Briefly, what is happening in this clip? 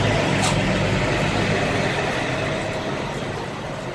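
Semi-trailer landing gear being raised with its hand crank, hard going.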